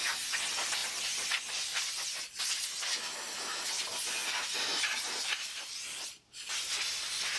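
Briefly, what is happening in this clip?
Compressed-air blow gun at about 125 psi hissing loudly as it blasts sanding dust off a motorcycle wheel.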